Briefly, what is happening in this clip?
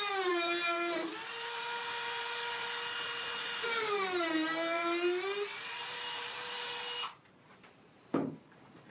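A Dremel rotary tool runs with a steady whine while it cuts grooves into the wood. Its pitch sags each time the bit is pressed into the wood and climbs back as it eases off, several times over.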